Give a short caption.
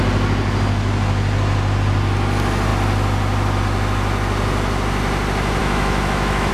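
Boart Longyear DB520 drill rig's engine running steadily with a deep, constant hum.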